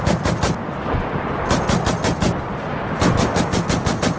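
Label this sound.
gunfire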